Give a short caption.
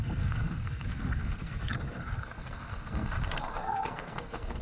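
Mountain bike descending a rocky, leaf-strewn singletrack: tyres crunching over stones and leaves and the bike rattling over bumps, with wind rumbling on the camera microphone.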